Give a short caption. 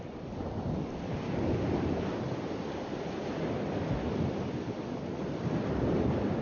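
Sea waves washing ashore.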